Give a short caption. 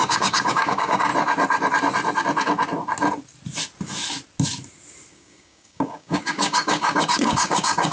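A large metal coin scraping the coating off a paper scratch-off lottery ticket in rapid back-and-forth strokes.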